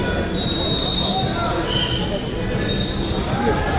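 Hubbub of many voices in a large sports hall, with three brief high-pitched tones standing out: one about half a second in, a lower one about two seconds in, and another near the end.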